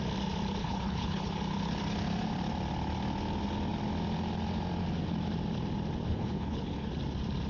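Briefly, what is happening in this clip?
Cadet wing sprint car's engine running at speed, heard from on board as the car laps a dirt oval.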